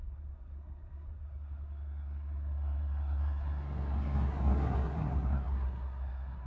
Ringaudai, Lithuania - Under a highway bridge
Highway bridge, recorded from below. Bridge structure is bumping and reverberating from the traffic passing by above and below the bridge. Recorded with ZOOM H5.
1 May 2020, 12:00